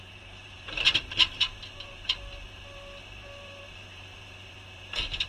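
Tracked skid steer running steadily, with a hammer-type post driver set on a wooden post giving a cluster of knocks and clanks about half a second in and another near the end. Four short beeps sound in the middle.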